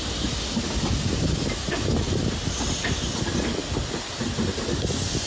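Passenger train of InterCity coaches rolling slowly past, a steady low rumble of wheels on rail with a few sharp clicks as the wheels cross rail joints.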